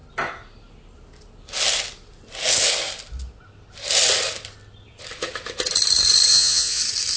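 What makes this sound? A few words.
popcorn kernels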